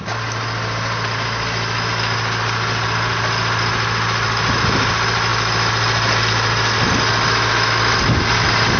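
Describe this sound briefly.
Heavy equipment engine running steadily at an even pitch.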